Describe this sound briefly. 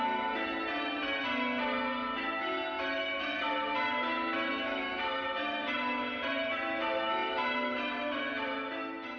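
Church tower bells rung in changes: a full peal, each sequence stepping down in pitch bell by bell and repeating over and over, loud and steady.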